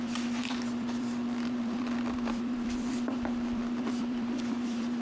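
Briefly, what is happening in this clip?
Light clicks and scrapes of paper and plastic as the rolled edge of a poster is worked into a plastic poster-hanger strip by hand.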